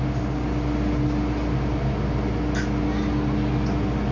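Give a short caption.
MTR M-Train metro car.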